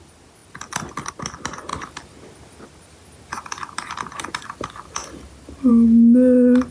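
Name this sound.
combination lock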